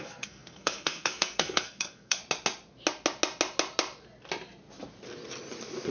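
Rapid runs of sharp taps and knocks as ground clay cat litter is knocked out of an upturned electric blade coffee grinder into a plastic tub, several taps half a second in short groups for about three seconds.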